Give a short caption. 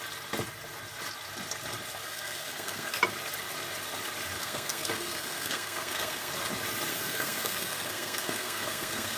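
Chicken strips sizzling in soy sauce in a nonstick frying pan while a spatula stirs them.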